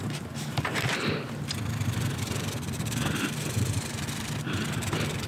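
Colored pencil rubbing on paper as part of a drawing is shaded in. There is a sharp tap about a second in.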